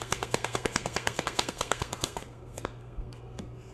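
Tarot deck being shuffled in the hands: a fast, even run of card clicks, about ten a second, that stops a little before two and a half seconds in, followed by a few single clicks as cards are handled.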